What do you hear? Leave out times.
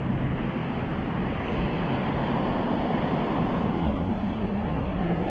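Wind blowing across a body-worn camera's microphone: a steady rushing noise.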